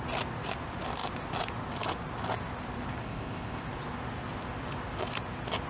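North American beaver gnawing a tree trunk, its incisors taking sharp scraping bites into the wood about twice a second, easing off midway, then a few more bites near the end.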